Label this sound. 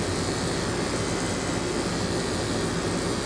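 hair clippers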